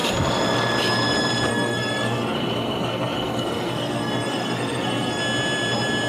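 High, steady electric whine of an RC crawler truck's motor driving slowly, with several pitches held together. It cuts out for about a second a little over two seconds in and then resumes, with a few light ticks early on.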